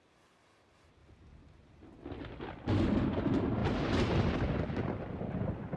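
Near quiet for about two seconds, then a deep, thunder-like rumble swells up and stays loud.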